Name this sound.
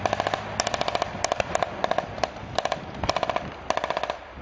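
gunfire, tank engine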